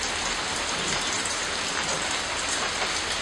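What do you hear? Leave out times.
Steady rain falling on shrub leaves, with now and then a louder single drop ticking close by.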